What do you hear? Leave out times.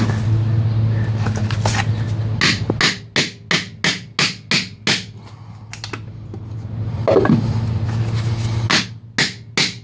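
Hammer tapping a homemade pipe-collar seal driver to seat a new rear main seal and its sleeve into the rear housing of a Duramax LB7 diesel engine.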